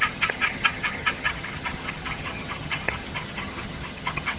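Paintbrush dabbing acrylic paint onto hardboard in rapid light taps, several a second.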